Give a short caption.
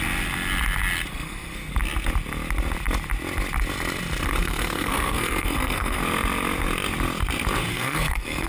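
Dirt bike engine heard from an onboard camera on the bike, revving hard and easing off again and again as the rider works the throttle around a motocross track.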